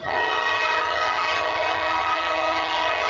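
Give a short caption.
GE Dash 9 diesel locomotive's air horn sounding a chord of several notes in four blasts, long, long, short, long: the standard signal for a grade crossing ahead. Between the blasts the locomotive's diesel engine rumbles low as the freight train accelerates toward the listener.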